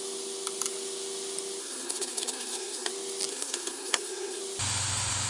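A steady hum of two close tones under an even hiss, with scattered light clicks and taps. About four and a half seconds in it cuts to a louder, deeper hum.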